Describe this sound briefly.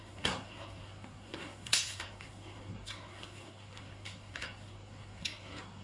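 A person eating green papaya salad and crisp fried pieces by hand, chewing close to the microphone: frequent mouth clicks and chewing with sharper crunches now and then.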